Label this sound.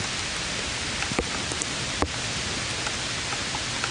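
thunderstorm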